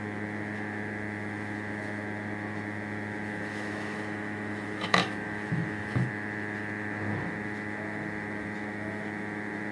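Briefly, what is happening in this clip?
Hot air rework station blowing steadily through a wide nozzle, heating an eMMC chip on a phone board: a constant, even hum with many overtones.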